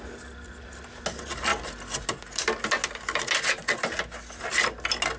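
Hands handling and tugging wires and a ribbon cable inside a sheet-metal UPS chassis: a quiet first second, then a dense string of light clicks, rattles and rustles.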